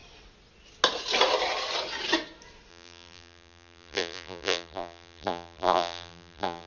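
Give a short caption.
Steel spoon scraping and clinking against a steel pot as thick cooked pumpkin mash is scooped out onto a plate of flour.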